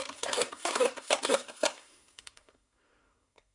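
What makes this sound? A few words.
dart blaster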